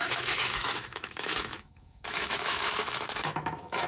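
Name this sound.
ammunition cartridges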